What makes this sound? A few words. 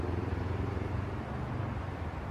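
traffic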